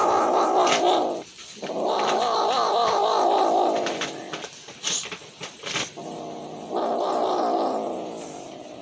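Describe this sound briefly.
Kitten growl-yowling with a mouthful of meat as it chews.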